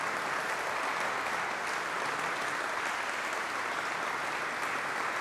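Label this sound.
applause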